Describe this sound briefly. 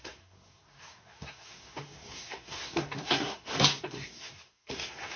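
Clattering as things are rummaged through in a cupboard: irregular knocks, bumps and rustles.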